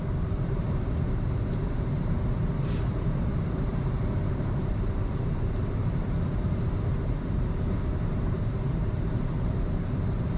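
A car driving at speed: a steady, loud rumble of road, wind and engine noise with a constant hum through it.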